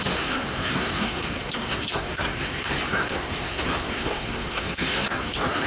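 Close-up mouth sounds of a person eating: chewing and lip smacks heard as a string of irregular sharp clicks over a steady background hiss.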